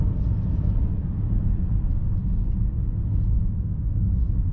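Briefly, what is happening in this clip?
Interior cabin sound of a 2022 Mercedes-Benz GLE 350 4Matic on the move: a steady low road and tyre rumble under its 2.0-litre turbocharged inline-four.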